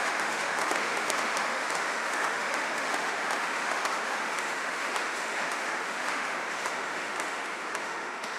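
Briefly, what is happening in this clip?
Audience applauding steadily.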